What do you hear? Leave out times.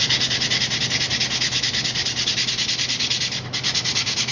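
Sandpaper rubbed back and forth by hand over a 3D-printed plastic chassis part coated with iron paint, sanding down the iron coat.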